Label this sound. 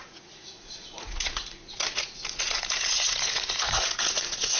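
card pack wrapper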